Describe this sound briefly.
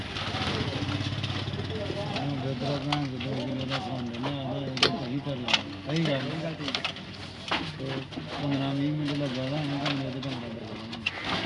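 Background voices talking, with scattered clicks and taps of metal parts and a screwdriver being handled during reassembly of a quartz heater's reflector and heating rods.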